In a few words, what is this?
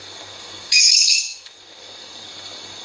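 lovebird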